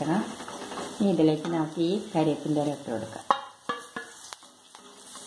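A wooden spatula stirs onions, green chillies and spices frying in oil in an aluminium kadai, with a light sizzle. There are a few sharp knocks of the spatula on the pan a little past halfway. A person's voice is heard over the first half.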